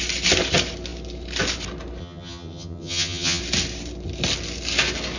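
A knife sawing through the crisp toasted crust of a tuna melt sandwich, crunching in short, irregular bursts several times.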